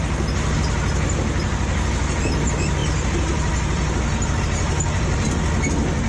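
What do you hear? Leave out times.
Ursus C-330M tractor's two-cylinder diesel engine running steadily at an even, unchanging pitch.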